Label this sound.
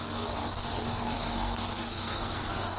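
insects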